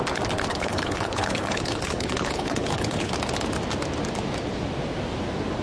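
A group of people applauding with many quick hand claps. The clapping dies away about four and a half seconds in, leaving a steady hiss.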